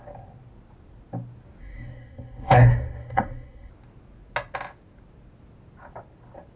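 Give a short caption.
Pliers and small RC shock parts being handled on a tabletop: scattered light clicks and taps.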